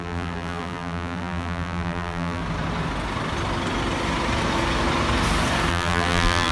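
Double-decker bus engine running as the bus pulls away and passes close by, growing steadily louder. The sound cuts off suddenly near the end.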